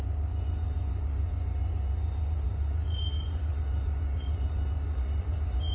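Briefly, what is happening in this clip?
Train running: a steady, loud low rumble with a faint steady hum above it and scattered short high chirps.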